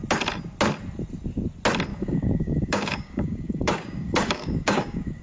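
Wooden mallet with a square hardwood head and dowel handle striking wood on the workbench: about eight sharp knocks at uneven intervals, some in quick pairs, over a steady low rumble.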